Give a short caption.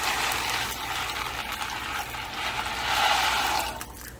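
Dry elbow macaroni pouring from a cardboard box into a pot of rolling boiling water, making a steady hissing rush over the bubbling boil.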